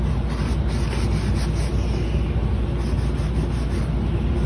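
Paintbrush bristles scratching and dabbing paint onto a canvas in short, irregular strokes, over a steady low hum.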